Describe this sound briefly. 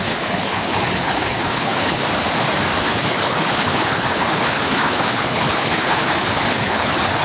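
River rapids and small cascades rushing over rock ledges: a steady, even rush of water.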